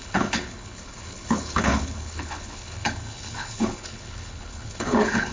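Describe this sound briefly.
Cheese omelette frying in oil in a frying pan on a low flame, with a steady sizzle. Now and then the pan gives a short scrape or tap as the omelette is folded.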